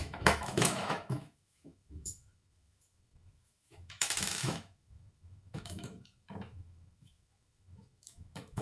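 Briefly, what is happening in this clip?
Plastic K'nex rods and connectors clicking, snapping and clattering as they are handled and pressed together. The clicks come irregularly.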